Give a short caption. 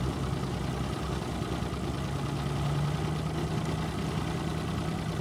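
Mercury 225 outboard motor idling steadily.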